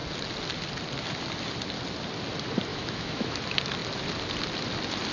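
Campfire coals crackling faintly beneath spit-roasting turkey halves: a steady soft hiss with a few sharp little pops.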